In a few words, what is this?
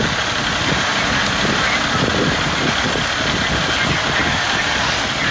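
fire truck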